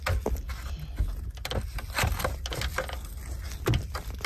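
Irregular sharp clicks and taps of hand tools and plastic dashboard trim being handled while screws are taken out, with two louder knocks, one just after the start and one near the end.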